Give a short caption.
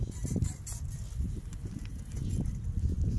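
Footsteps and phone-handling noise from someone walking along a concrete sidewalk while filming.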